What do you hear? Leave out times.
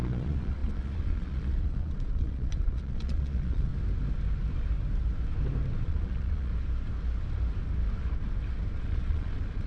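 Suzuki Vitara 4x4 heard from inside its cabin while driving slowly over a wet, slushy street: a steady low rumble of engine and tyres, with a few brief knocks.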